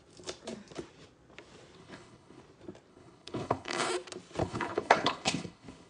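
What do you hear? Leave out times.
A toy's cardboard box and clear plastic packaging being handled and pulled apart: scattered clicks and taps.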